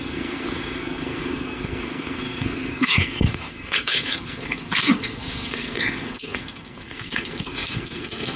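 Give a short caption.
Dogs moving about in deep snow.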